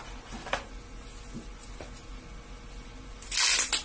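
Handling of a new smartphone and its plastic packaging: light taps and rustles, then a short, loud crinkle of plastic about three and a half seconds in.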